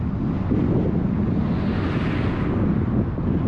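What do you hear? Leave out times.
Road noise from a car driving through city traffic: a steady low rumble of tyres and engine with wind buffeting the microphone.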